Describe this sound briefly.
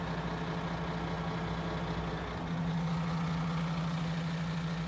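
MAN TGX 26.480 truck's straight-six diesel idling steadily, a constant low hum that swells and dips slightly a few times.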